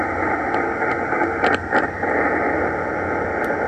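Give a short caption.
Shortwave radio hiss and static from a Tecsun S-2200x receiver tuned to 4625 kHz in upper sideband, with the UVB-76 'Russian buzzer' faint in the noise floor.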